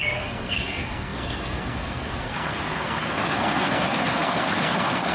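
Shallow rocky creek running over stones: a steady rush of water that grows louder about two and a half seconds in. A few short chirps at the very start.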